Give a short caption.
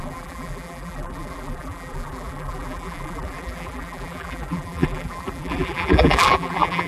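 Steady wind noise on a body-worn camera.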